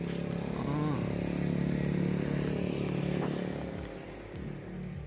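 A motor vehicle's engine passing by, growing louder, peaking, then fading away.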